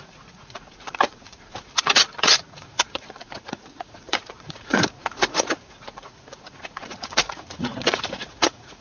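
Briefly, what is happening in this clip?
Scattered, irregular clicks, taps and light metal clinks of metal brake lines and their fittings being handled and moved around the proportioning valve.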